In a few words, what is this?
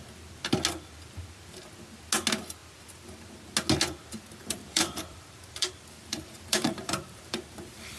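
hamster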